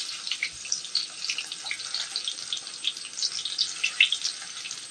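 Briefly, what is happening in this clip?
Batter-coated chicken fillet pieces frying in hot oil in a frying pan.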